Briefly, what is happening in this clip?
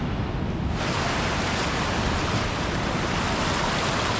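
Ocean surf breaking and washing through the shallows in a steady, loud rush.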